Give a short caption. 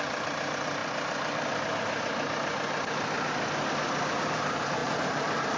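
Ahlmann AZ10 wheel loader's diesel engine idling steadily.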